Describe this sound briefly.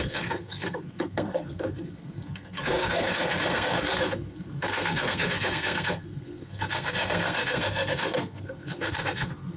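A red onion being grated on a flat metal grater.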